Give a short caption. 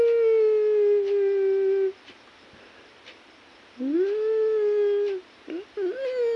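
A long, drawn-out howl, repeated over and over.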